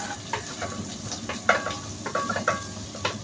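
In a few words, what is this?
cooking pot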